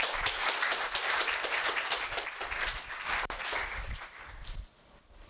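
Audience applauding, many hands clapping together; the applause dies away about four and a half seconds in.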